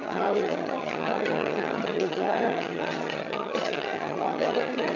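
Many people chattering in a busy market, overlapping so that no single voice stands out. Over it come scattered short, sharp scrapes and clicks of a knife blade working on a large rohu fish on a wooden chopping block.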